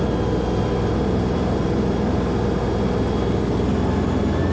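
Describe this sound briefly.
LS MT342 compact tractor's diesel engine running steadily while the front loader works near its lifting limit with about 2,000 pounds on the forks.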